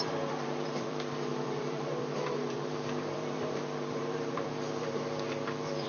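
Kawasaki H1 500 air-cooled two-stroke triple idling steadily while one of its carburettors is being adjusted, with a sharp click near the end.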